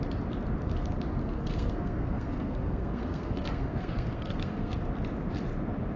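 Outdoor harbour ambience: a steady low rumble with faint scattered ticks and clicks.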